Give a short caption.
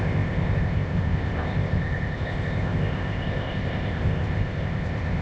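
Cabin noise of a Joetsu Shinkansen Max Toki bullet train running.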